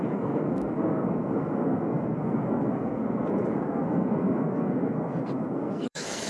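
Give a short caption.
Steady rumbling roar of the erupting Cumbre Vieja volcano on La Palma, an even noise without pitch.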